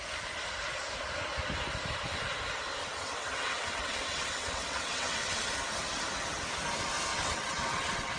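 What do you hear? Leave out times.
GWR Castle Class four-cylinder 4-6-0 steam locomotive No. 5043 arriving at a station.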